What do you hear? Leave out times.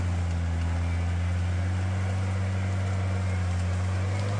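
Off-road 4x4 vehicle's engine running steadily under load.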